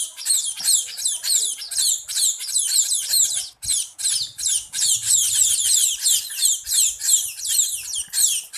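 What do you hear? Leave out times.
A group of munia (emprit) fledglings giving rapid, high-pitched begging cheeps almost nonstop while being hand-fed.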